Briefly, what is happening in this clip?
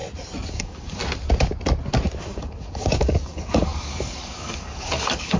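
Handling noise from the phone filming: a scattered run of knocks and clicks, with short stretches of rubbing, as it is picked up, moved and set down.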